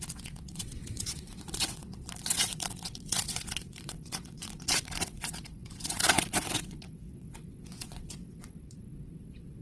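A foil trading-card pack wrapper being torn open and crinkled by hand: a dense run of crackles, loudest about five and a half seconds in, then stopping about six and a half seconds in, leaving only a few faint ticks as the cards are handled.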